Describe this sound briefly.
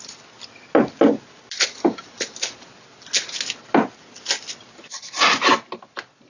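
Chef's knife slicing green chillies on a cutting board.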